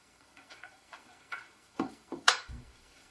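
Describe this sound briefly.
Irregular clicks, clacks and knocks from a studio light panel, its stand and power cord being handled and plugged in.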